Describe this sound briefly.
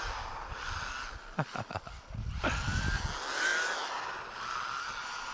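Electric motor and drivetrain whine of a 1/14-scale MJX Hyper Go RC rally car running on a 2S lipo, rising and falling in pitch as the throttle comes on and off.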